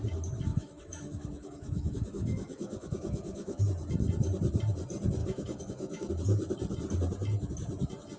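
Coloured pencil rasping on paper in quick, irregular back-and-forth shading strokes.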